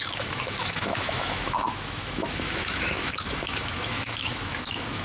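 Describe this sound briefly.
Close-miked chewing of teriyaki turkey jerky: irregular wet mouth clicks, smacks and crackles going on without a pause.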